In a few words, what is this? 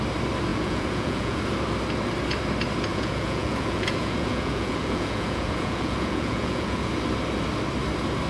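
machine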